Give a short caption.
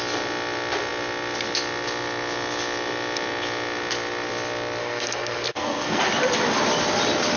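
Steady electrical hum and buzz made of many fixed tones, with a few faint clicks.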